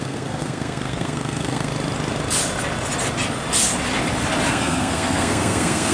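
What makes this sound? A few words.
truck engine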